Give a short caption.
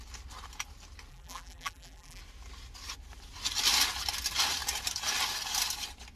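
Paper taco wrapper crinkling and rustling by hand in a few bursts as a crunchy taco is unwrapped, over the steady low rumble of a car cabin.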